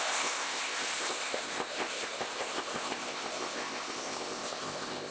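Showman's steam road locomotive moving slowly past, its steam hissing loudly and steadily, with a few knocks from the engine about two seconds in.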